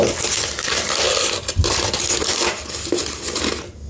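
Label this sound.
plastic wrapper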